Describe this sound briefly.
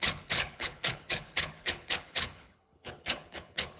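Cordless drill boring a spade bit down through a kitchen worktop.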